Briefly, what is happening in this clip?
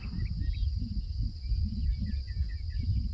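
Steady, high-pitched drone of an evening insect chorus, with a fluctuating low rumble and short chirps scattered throughout.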